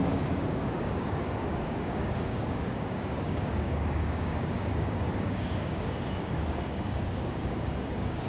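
Steady low rumble of city street traffic with general urban noise.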